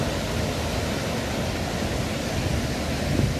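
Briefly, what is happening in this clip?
Steady rush of water pouring over a river weir, with wind gusting on the microphone.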